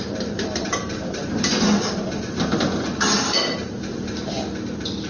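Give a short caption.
Metal clanking and scraping against a wok as steamed rice is tipped in from a steel pot and stirred with a ladle.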